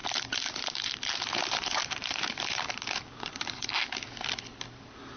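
Foil wrapper of a jumbo trading-card pack being torn open and crinkled: dense crackling for about three seconds, then a few scattered crinkles that die away about four and a half seconds in.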